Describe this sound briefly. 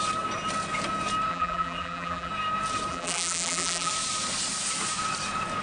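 Rasch RHE 2 chocolate-egg foil-wrapping machine running: a steady high whine under rapid mechanical clicking and clatter.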